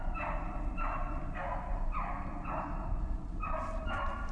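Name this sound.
dog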